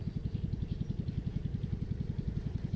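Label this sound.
engine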